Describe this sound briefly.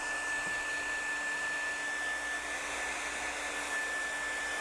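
Hair dryer running steadily, drying wet watercolour paint on paper: an even rush of air with a steady high whine.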